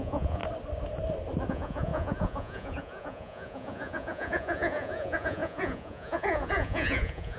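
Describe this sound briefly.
A flock of Australian wood ducks calling: runs of soft, quick chattering notes.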